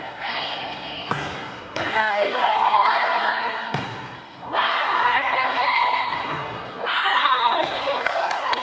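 Volleyball rally: high-pitched shouts and calls from the players and the crowd, with the ball struck sharply several times.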